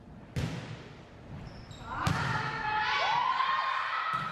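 A volleyball being hit hard twice, about half a second in and again past two seconds, each smack ringing in a gymnasium. After the second hit come several voices shouting and calling, with another couple of knocks of the ball.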